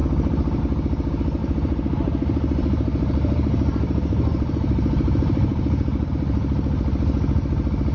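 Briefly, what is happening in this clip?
Tractor engine running steadily as it pulls a passenger trailer along a bumpy dirt road.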